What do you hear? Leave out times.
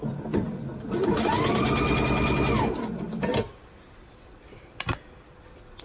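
Electric sewing machine stitching patchwork.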